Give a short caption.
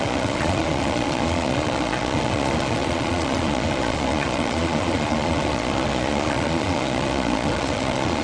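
Steady low rumbling background noise, unchanging throughout.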